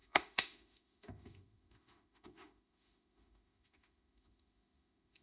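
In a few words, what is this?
paint stirring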